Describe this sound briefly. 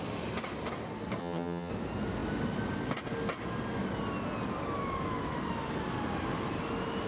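Emergency vehicle siren sounding a slow wail.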